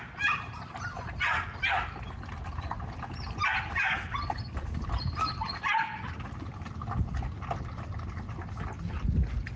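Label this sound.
puppy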